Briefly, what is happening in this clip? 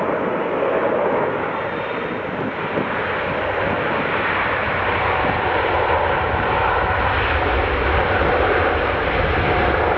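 Boeing 777-300ER's twin GE90 turbofan engines running loud on the runway.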